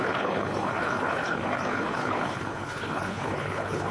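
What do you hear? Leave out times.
Firefighting helicopter carrying a water bucket, flying over a forest fire: a steady drone of engine and rotor with several steady low tones in it.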